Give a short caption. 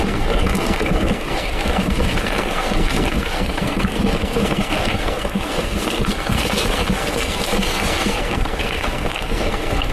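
Mountain bike ridden over rough dirt singletrack: a continuous irregular rattle and clatter of the frame and chain, with tyres crunching over stones and roots.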